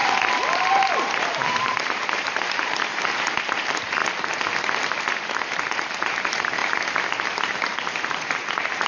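A large audience applauding, a dense steady clapping that eases off slightly toward the end, with a couple of whoops about half a second in.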